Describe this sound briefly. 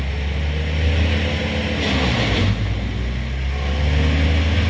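Diesel engine of a truck-mounted crane running steadily.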